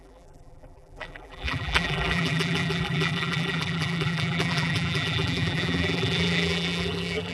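Small motorcycle engine catching about two seconds in and running with a fast, even beat as the rider pulls away, easing slightly near the end.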